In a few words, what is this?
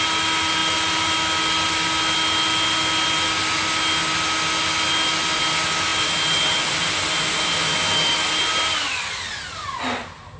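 drill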